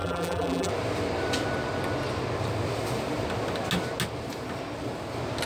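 Light clicks and taps of a screwdriver against the metal frame and print head of an opened Epson TM-U220 printer mechanism, with two sharp clicks in quick succession about four seconds in, over a steady background hiss.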